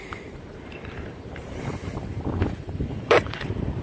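Low, uneven rumble of wind buffeting an outdoor microphone, stronger in the second half, with one sharp click a little after three seconds in.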